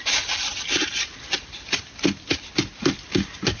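A crumpled paper towel rustling as it is rubbed over a wet, stain-sprayed cardstock butterfly die-cut, then a run of quick light taps, about three a second, as it dabs the excess spray stain off.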